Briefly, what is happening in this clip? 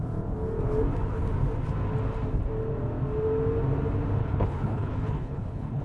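Maserati Ghibli Trofeo's Ferrari-derived 3.8-litre twin-turbo V8 running as the car drives along a road, its note wavering slightly in pitch over steady road and tyre noise.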